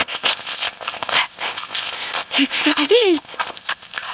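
Close-up mouth sounds of eating roast chicken: wet smacking and chewing clicks, with a few short hummed 'mm' sounds a little past halfway.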